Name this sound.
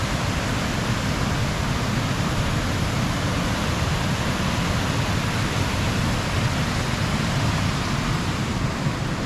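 river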